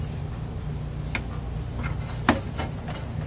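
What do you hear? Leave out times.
Plastic power-supply cable connectors being pushed into a computer's sockets and wire bundles being shifted by hand: scattered clicks and rustles.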